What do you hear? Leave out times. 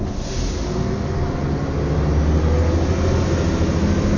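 Volvo Olympian double-decker bus under way, heard from inside.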